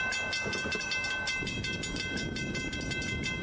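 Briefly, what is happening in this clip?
Freight train of refrigerated boxcars rolling past, its wheels clattering and rumbling on the rails.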